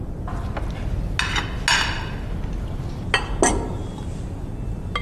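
Cutlery and dishes clinking at a dinner table: a handful of sparse, light clinks, one about two seconds in ringing briefly like a spoon against a plate or glass.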